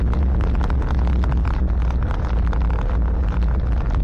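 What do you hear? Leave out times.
The 2.25-litre four-cylinder diesel engine of a 1977 Land Rover Santana Series 3 running under load on the move, heard loud inside the cab. Frequent short rattles and knocks sound over the steady engine note.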